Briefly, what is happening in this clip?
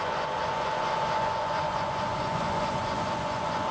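Vertical knee milling machine running.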